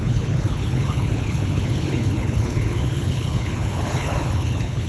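Street traffic ambience: a steady low rumble of motorbikes and other traffic, with faint voices.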